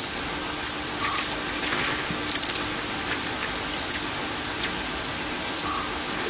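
Short high chirps from a night-calling creature, five of them at a steady pace a little over a second apart, over a faint steady background hiss.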